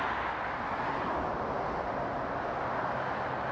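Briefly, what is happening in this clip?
Steady motorway traffic.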